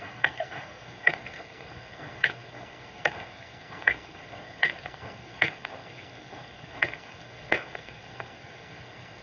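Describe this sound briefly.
Mandau (Dayak machete) with a tempilan blade chopping into a piece of wood in a test of the blade.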